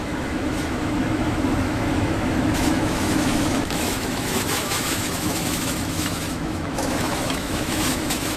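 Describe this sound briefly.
Steady roar of gas burners under large pots of boiling soup, with frequent light clatter of ladles and containers.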